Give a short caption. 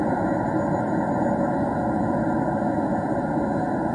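Steady low rumble in an underground railway station, slowly fading.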